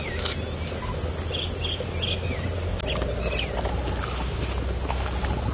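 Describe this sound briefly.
Insects shrilling steadily at a high pitch, with a bird's short falling chirps repeated through it.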